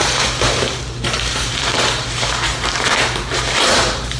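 A yellow padded paper mailer crinkles and rustles as it is cut open with a knife and pulled apart. There is a louder short rip or crackle near the end.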